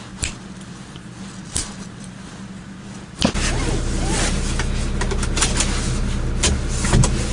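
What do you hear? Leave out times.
Two sharp clicks over a faint low hum.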